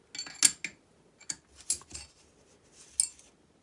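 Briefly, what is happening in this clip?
Steel pushrods clinking against each other and the engine block as they are set one by one into the tappets of a Fiat 126 BIS engine: a handful of light metallic clinks.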